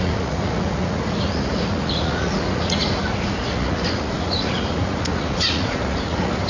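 Greater racket-tailed drongo calling: a string of short, sharp notes and brief whistles, coming more often in the second half, the loudest a sharp note about five seconds in. A steady low hum runs beneath the calls.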